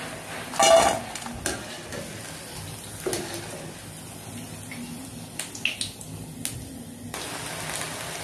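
Gobi 65 deep-frying in hot oil in a kadai: a low sizzle throughout, with one loud ringing metallic clink of the wire spider strainer about half a second in and a few lighter clinks and taps after it. Near the end the sizzle grows louder as the remaining cauliflower pieces go into the oil.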